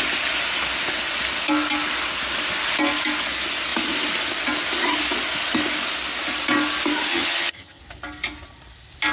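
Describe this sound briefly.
Pork ribs sizzling in hot oil in a large aluminium pot, stirred with a metal spoon that clinks against the pot now and then.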